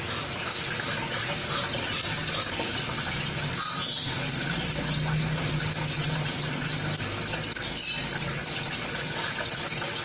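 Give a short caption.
Steady running water, with a low hum underneath and scattered small drips and splashes.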